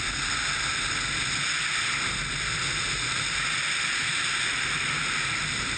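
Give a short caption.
Loud, steady rush of wind over a helmet camera's microphone during wingsuit flight, the airflow at flying speed buffeting the mic.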